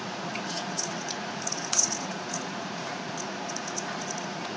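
Small bell on a kitten's collar jingling lightly in scattered soft ticks over a steady hiss, with a sharper clink about one and a half seconds in and another near the end.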